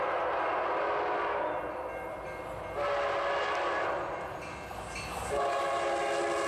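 Diesel freight locomotive air horns sounding chords over the low rumble of a passing train. The horn chord changes abruptly about one and a half seconds in, again about a second later, and once more near the end, as different horns follow one another.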